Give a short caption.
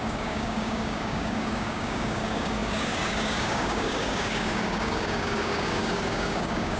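Road traffic on a city street: cars and buses going by.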